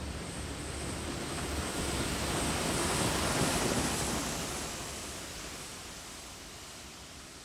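Steam train going away: a rushing noise that swells to its loudest about three seconds in, then dies away steadily.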